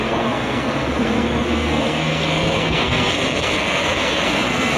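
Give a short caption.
Road traffic on a multi-lane street below.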